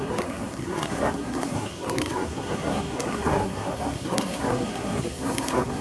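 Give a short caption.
Wind buffeting a chest-mounted phone microphone while a mountain bike is ridden over pavement, with frequent small clicks and knocks from the bike and from the phone rubbing on the rider's shirt.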